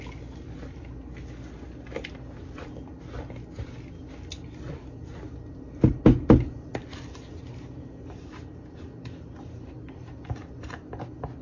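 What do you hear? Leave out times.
Salad being stirred by hand in a large bowl.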